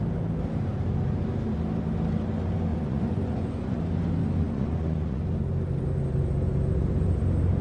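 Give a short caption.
Wajer 44 motor yacht's inboard engines running at low cruising speed.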